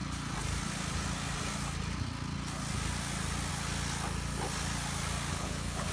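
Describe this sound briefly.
Pressure washer running steadily: a constant low machine drone under the hiss of the high-pressure water jet spraying onto teak furniture.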